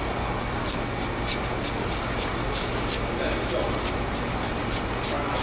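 A knife cutting and scraping the skin off a bluefin tuna: a run of short, crisp scrapes and clicks, several a second, over a steady low hum and faint background voices.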